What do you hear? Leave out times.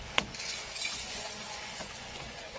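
Metal knocks from rescue work on a wrecked van's bodywork.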